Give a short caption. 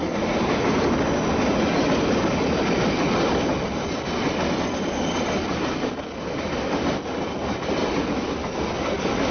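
Open hopper wagons of a long coal freight train rolling past on a curve, making a steady rumble and the clatter of wheels over the rails.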